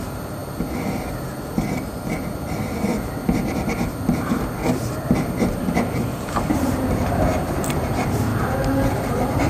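Ink-filled fountain pen nib scratching faintly on paper in short, irregular strokes as lines are drawn.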